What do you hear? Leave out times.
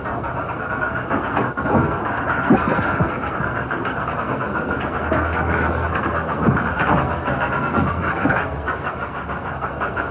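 A train running across the steel railway bridge.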